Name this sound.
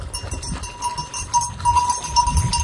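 water trough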